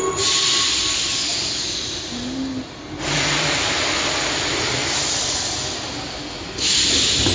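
Rome Metro train standing at the platform, its pneumatic system letting out loud bursts of compressed-air hiss: a long one about half a second in, then two shorter ones, over a steady low rumble.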